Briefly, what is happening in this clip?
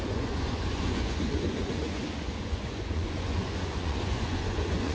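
Freight train of autorack cars rolling past: a steady rumble of steel wheels on rail with clickety-clack over the rail joints.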